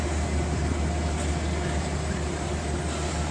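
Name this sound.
diesel locomotive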